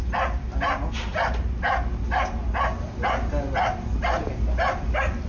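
A dog barking in a rapid, even run, about three barks a second, over a steady low rumble.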